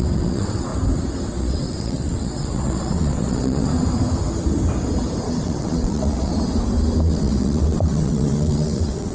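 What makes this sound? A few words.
insect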